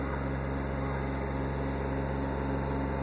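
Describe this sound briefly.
Kubota B7100 HST compact tractor's three-cylinder diesel engine running steadily as the tractor backs up slowly, gradually getting louder.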